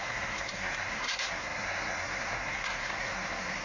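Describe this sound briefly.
Crane truck's engine running steadily under load, powering the boom hydraulics during a lift.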